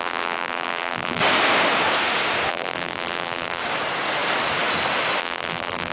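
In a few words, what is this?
ocean surf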